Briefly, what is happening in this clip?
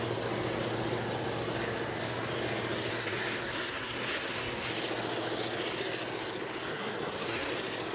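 V8 diesel-electric locomotive DBR 1254 running under load as it hauls a train of vintage carriages, a steady engine note over the rumble of the carriages' wheels on the rails.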